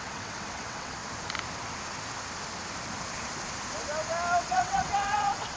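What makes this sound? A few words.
child voice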